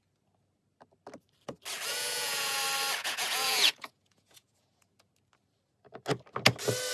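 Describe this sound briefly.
Small clicks and scrapes of hand work on plastic and metal parts.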